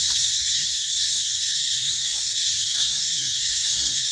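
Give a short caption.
Steady, high-pitched drone of a chorus of insects with a faint shimmer, with a weak low rumble beneath.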